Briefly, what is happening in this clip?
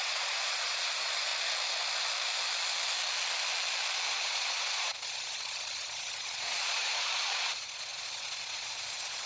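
FM radio static from an E388 bird-call speaker's built-in radio: a loud, steady hiss between stations. It drops out briefly a couple of times and shifts a little later on as the tuning frequency changes.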